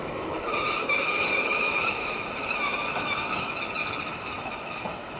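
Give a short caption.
Cable car passing along the street, giving a steady high squeal over a running rumble.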